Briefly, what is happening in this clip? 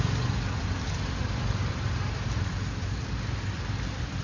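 Steady low rumble of outdoor background noise, even throughout, with a few faint ticks.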